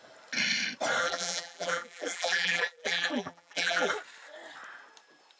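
A person coughing hard several times in a row for about three and a half seconds, starting about half a second in.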